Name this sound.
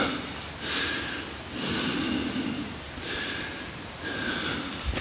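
breathing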